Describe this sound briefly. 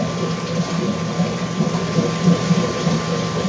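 Steady running, gurgling water from a reef aquarium's circulation and filtration, over a constant low pump hum with a faint higher tone.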